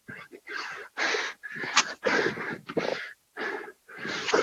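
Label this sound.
breathing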